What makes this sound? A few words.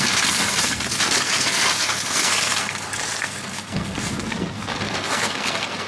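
plastic bag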